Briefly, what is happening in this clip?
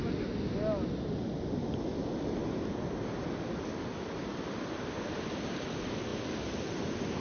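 Surf breaking and washing up a sandy beach.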